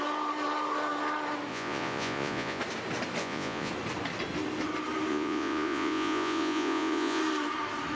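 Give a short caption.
Union Pacific 3985, a 4-6-6-4 Challenger steam locomotive, passing with the rumble and clatter of its train, and blowing its steam whistle in several blasts.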